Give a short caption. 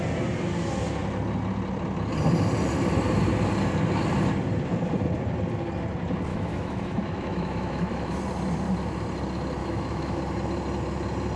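Caterpillar C13 ACERT diesel engine of a 2009 NABI 40-SFW transit bus with a ZF Ecomat automatic transmission running steadily, its pitch rising and falling a few times, with stretches of hiss.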